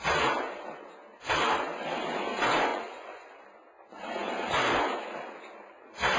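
Rifle fired in single shots, about six in all, roughly one every second or so, each shot echoing and dying away inside the room it is fired from.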